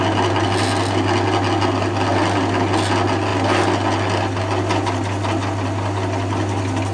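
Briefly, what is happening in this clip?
Drill press motor running steadily with a constant low hum while its bit slowly bores a hole into a plywood frame.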